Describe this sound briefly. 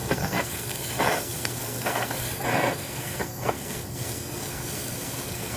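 Hand-held butane kitchen torch hissing steadily as its flame sears the surface of a cooked steak.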